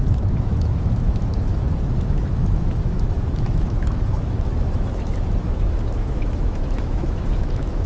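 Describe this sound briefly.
Steady heavy rain: a dense, even wash of falling water, heaviest in the low end, with scattered sharp drop ticks over it.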